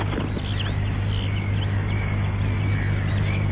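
Little gulls calling: scattered short calls over a steady low hum.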